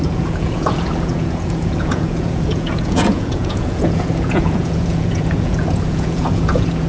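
Water lapping and trickling against a small boat's hull over a steady low hum, with scattered small knocks and clicks.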